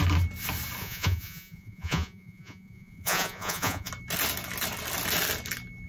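A plastic basket is set down on a table with a few knocks, then crinkling and rustling of plastic candy wrappers and paper basket grass as the basket is filled.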